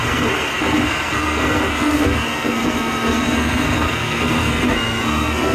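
Qidi Tech 3D printer at work: its stepper motors whine in short tones that keep changing pitch as the print head and bed move, over a steady fan hum.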